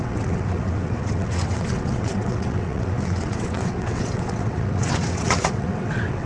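Plastic fireworks packet crinkling and rustling as it is handled close to the microphone, with a short louder burst of crinkles about five and a half seconds in, over a steady low hum.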